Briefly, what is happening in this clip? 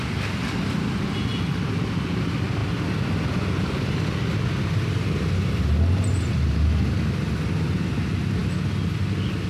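Dense road traffic: motor scooters and cars passing close in a steady din.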